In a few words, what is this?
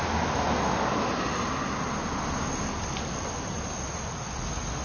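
insect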